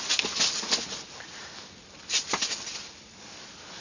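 Handling noise from an angler working an ice-fishing rod and reel: scattered light clicks and rustles in the first second, and a short burst of them about two and a half seconds in.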